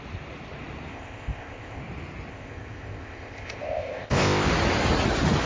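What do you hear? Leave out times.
Small waves washing on open bay water, with wind on the microphone.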